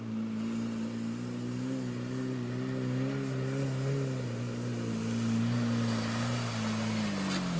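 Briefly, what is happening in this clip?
Off-road 4x4's engine working as it wades through a flooded pond toward the listener, growing steadily louder, its revs rising and falling.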